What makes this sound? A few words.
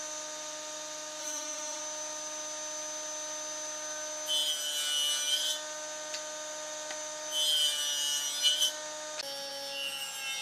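table saw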